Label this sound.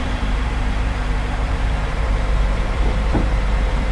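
car engine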